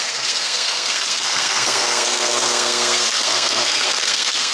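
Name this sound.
toy train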